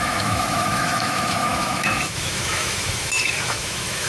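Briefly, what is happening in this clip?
Soya chunks deep-frying in hot oil in a kadai.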